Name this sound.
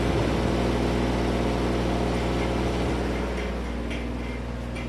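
engine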